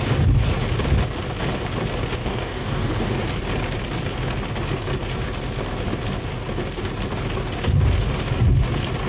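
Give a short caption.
Steady rain on a car, heard from inside the cabin.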